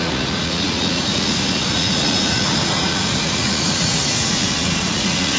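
Steady industrial din of E-TPU foaming molding machines running: a low hum with a broad hiss above it, the hiss swelling briefly near the end.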